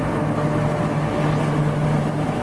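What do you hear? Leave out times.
Ford tractor running under load with a Gehl 1060 forage harvester chopping standing corn and blowing the silage out of its spout.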